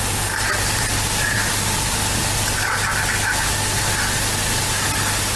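A knife chopping iceberg lettuce on a plastic cutting board: faint, scattered crisp cuts and taps, with a sharper tap near the end.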